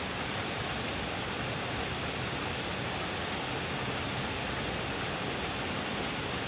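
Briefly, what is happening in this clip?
Thunderstorm rain falling steadily, an even hiss with no thunder claps.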